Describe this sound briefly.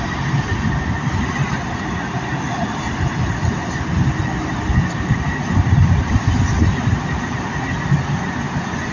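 Steady, uneven low rumble of the bulk carrier Federal Churchill's diesel engine and machinery as the ship moves slowly past close by, with a faint steady tone above it.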